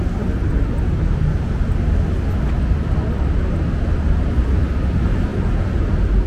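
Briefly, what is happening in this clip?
Steady city street noise: a low traffic rumble under a constant hiss.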